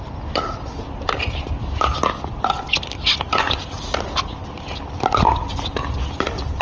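Pickleball paddles striking a plastic pickleball in a rally: a string of sharp pops at irregular intervals, with a quick cluster of hits a little past halfway.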